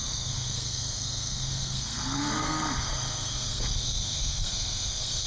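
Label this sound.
cow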